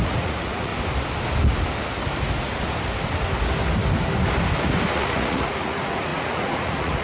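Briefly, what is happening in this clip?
Multnomah Falls heard close up: a steady rush of water pouring into the pool below, with a few low thumps.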